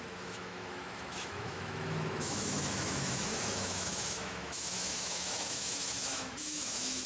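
Compressed-air paint spray gun spraying paint, heard as three long bursts of hiss with short breaks between them as the trigger is released and pulled again, starting a couple of seconds in.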